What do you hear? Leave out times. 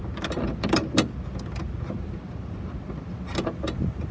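Irregular metal clicks and clinks as a hood hinge and steel hood-strut bracket are shifted by hand on a loosened nut, in several short clusters over a steady low hum.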